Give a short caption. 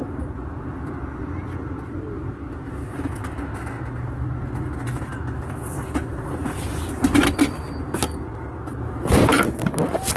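Steady low rumble of a car heard from inside the cabin.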